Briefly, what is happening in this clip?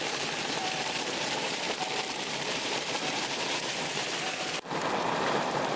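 Hailstorm with rain pelting the truck and the forest floor: a dense, steady patter of many small hits.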